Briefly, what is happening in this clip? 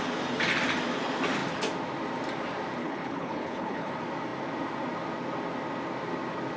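Steady hum inside a Stadtbahn light-rail car standing at a stop.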